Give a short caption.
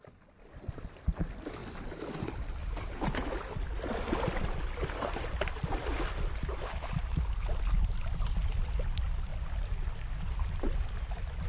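Rushing river water, a steady watery hiss, with wind rumbling on the microphone.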